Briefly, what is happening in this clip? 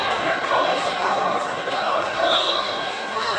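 Echoing crowd noise in a busy gym during wrestling matches: spectators' chatter and shouts.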